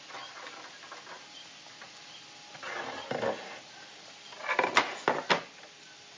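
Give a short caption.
Pine boards and metal pipe clamps being handled on a workbench: a run of wooden knocks, clunks and scrapes.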